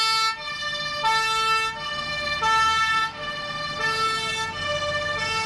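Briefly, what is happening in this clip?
Fire engine sirens.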